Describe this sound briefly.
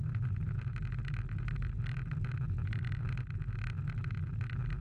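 Steady low rumble of wind and road noise on a bike-mounted action camera riding in a pack of racing cyclists, unchanged throughout.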